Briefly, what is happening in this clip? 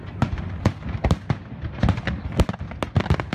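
Fireworks display.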